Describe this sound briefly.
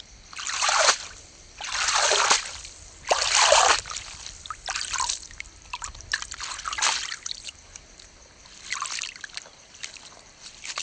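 Several separate splashes and sloshes of a woven basket being worked in shallow river water.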